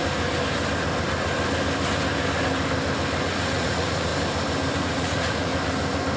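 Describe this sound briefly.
Amtrak GE Genesis diesel locomotive idling at a station stop: a steady, loud diesel drone with a strong low hum and a few steady whining tones.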